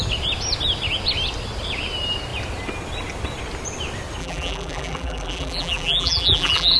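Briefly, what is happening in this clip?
Woodland songbirds singing in quick bursts of high chirps over a faint outdoor hiss.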